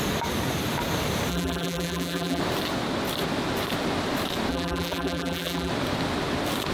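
Chef's knife slicing through an onion onto a wooden chopping board, a short crisp cut about every half second. Near the start, a couple of clicks from a wooden spoon against a pan. Under it all runs the steady rush of a river.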